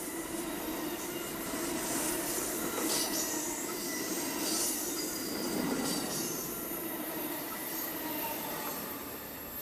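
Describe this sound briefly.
Amtrak passenger train passing close by.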